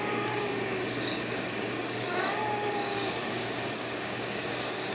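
Cats meowing outdoors: a drawn-out meow near the start and another about two seconds in. Faint high chirps and a steady low hum run underneath.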